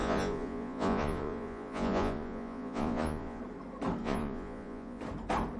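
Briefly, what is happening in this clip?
Home-built gravity flywheel machine with two weighted swinging arms coasting down.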